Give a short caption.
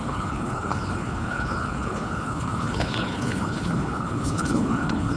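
Distant siren wailing, its pitch rising and falling slowly, over a low steady rumble of street background.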